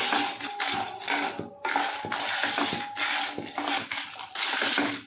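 A spatula stirring whole spices (dried red chillies, coriander seeds, peppercorns and cumin) as they dry-roast in a nonstick frying pan. The spatula scrapes the pan and the seeds rattle against it in quick irregular clicks, with a brief pause about one and a half seconds in.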